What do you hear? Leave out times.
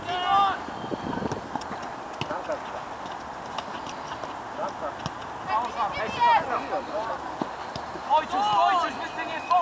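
Voices shouting short calls across an outdoor football pitch during play.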